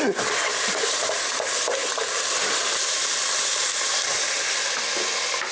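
Food sizzling as it fries in a pot on a gas stove, a steady hiss with small ticks and scrapes as it is stirred with a spatula.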